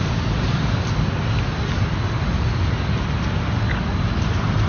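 Steady low rumble of city traffic, with a few faint scattered taps and clicks on the paved path.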